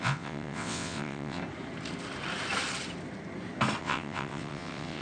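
Propane-fired crawfish boiler running with a steady rushing noise, its water at a rolling boil. A few sharp knocks come from the long paddle against the stainless steel pot, one just after the start and a quick cluster near the four-second mark.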